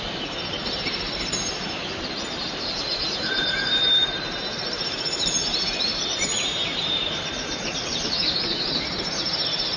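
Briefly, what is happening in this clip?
Outdoor ambience of several birds calling.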